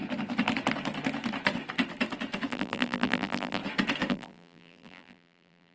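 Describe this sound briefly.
Silicone-coated balloon whisk beating egg yolks and oil in a glass bowl.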